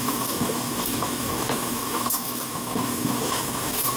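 Boiled pork being shredded with two pairs of metal tongs: soft, wet tearing of the meat with scattered light clicks of the tongs.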